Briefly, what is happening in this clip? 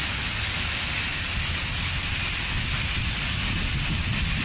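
Many vertical water jets of a plaza fountain spraying up and splashing down into stone basins: a steady hiss of falling water, with a low rumble underneath.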